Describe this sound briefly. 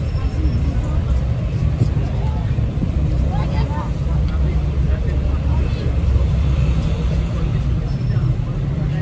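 City street ambience: a steady low rumble of road traffic, with snatches of passers-by talking.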